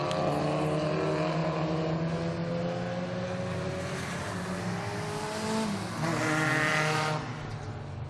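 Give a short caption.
Racing saloon car engines at high revs around a circuit, their notes rising and falling through gear changes.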